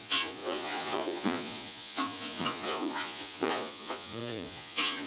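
Mutton sizzling as it is roasted (bhuna) in an aluminium pot, with a long steel ladle scraping and stirring it against the pot in repeated strokes, roughly one or two a second.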